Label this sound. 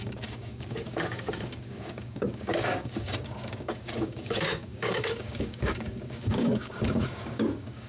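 plumbing work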